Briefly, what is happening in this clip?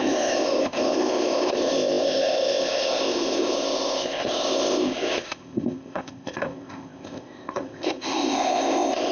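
A cordless drill boring holes into a softwood beam. The motor runs under load in several long runs separated by brief stops.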